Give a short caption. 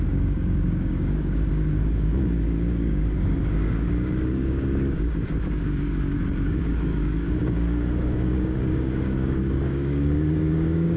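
2022 BMW S 1000 R's inline-four engine running at a steady cruise on the move.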